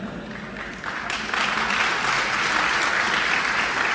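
Audience applauding: it swells about a second in and then holds steady.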